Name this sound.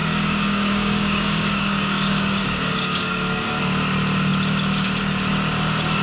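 UTV engine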